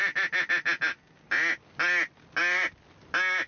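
Mallard duck call blown close by: a fast run of short quacks, about eight a second, then four longer, drawn-out quacks about half a second apart.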